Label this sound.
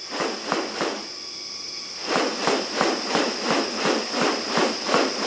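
bird wings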